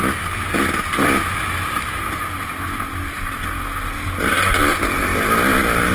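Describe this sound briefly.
Off-road motorcycle engine revving up and falling back again and again as the throttle is worked along a trail, heard from the rider's helmet.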